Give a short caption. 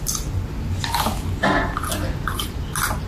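Close-up eating sounds: chewing rice and beans, with a plastic fork scraping and clicking against a plate in irregular strokes.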